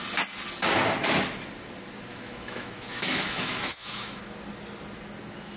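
Metal electrical-cabinet door being unlatched and swung open: a sharp latch click at the start, scraping and rattling as the door moves, and another sharp knock about three seconds in. A steady low machine hum runs underneath.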